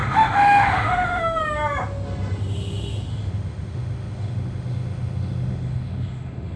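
A rooster crowing once, a single call about two seconds long that starts just after the beginning and drops in pitch at its end.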